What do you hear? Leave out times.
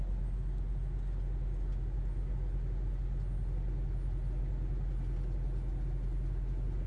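Semi truck's diesel engine and road noise, heard inside the cab while cruising at highway speed: a steady low drone that does not change.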